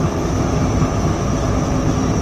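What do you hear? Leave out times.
Interior running noise of a 1970s DÜWAG Pt-Wagen articulated tram under way: a steady mix of traction-motor and gear tones over the rumble of wheels on rail, with a few faint clicks and rattles.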